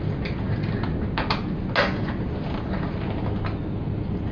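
Buckle and webbing of a Spinlock Deckvest life jacket being handled as the leg strap is threaded and fastened at the waist: a few sharp clicks, the loudest about two seconds in, over quiet handling.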